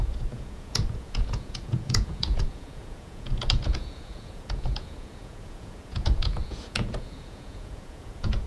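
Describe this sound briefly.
Typing on a computer keyboard: key clicks in uneven runs with short pauses between them.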